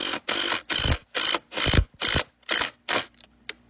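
Cordless impact driver driving a screw into wood in about eight short bursts on the trigger, followed by a couple of faint clicks.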